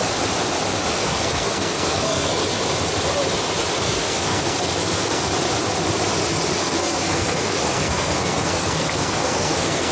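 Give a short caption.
Small mountain waterfall pouring steadily down rock and splashing into a shallow pool: an even, unbroken rush of falling water.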